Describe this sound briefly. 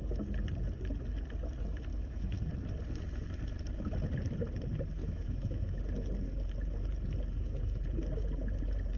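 Boat engine heard underwater.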